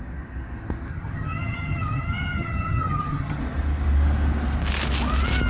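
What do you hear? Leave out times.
Cats fighting: two long, wavering yowls.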